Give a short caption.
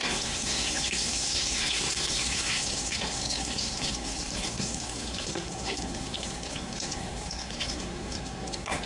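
Breaded green tomato slices sizzling in hot peanut oil in a cast-iron skillet, a steady hiss.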